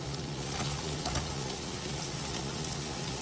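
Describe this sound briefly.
Chopped red onions frying in butter in a pan, a steady gentle sizzle with scattered faint crackles.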